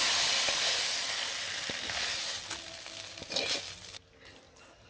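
Hot ash gourd and fish curry sizzling as it is emptied from a hot wok into a steel bowl, with scraping clicks from the spatula against the metal. The sizzle fades slowly and cuts off about four seconds in.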